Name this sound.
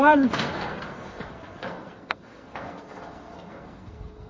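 livestock chute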